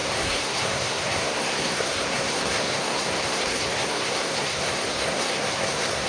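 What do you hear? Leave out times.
Steady rain falling on trees and grass: an even hiss, with a few sharper drip ticks here and there.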